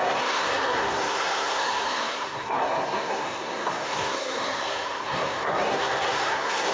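Steam hissing in the Worth Mackenzie triple expansion steam engine, with a sudden surge about every three seconds.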